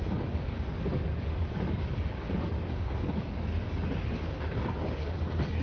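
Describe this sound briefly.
Freight cars of a long mixed freight train rolling past: boxcars, a covered hopper and tank cars, their steel wheels running on the rails with a steady, loud rumble.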